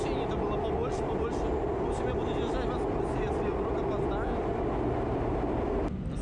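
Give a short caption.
Lisbon Metro train running, heard from inside the carriage: a loud, steady rumble of wheels and motors.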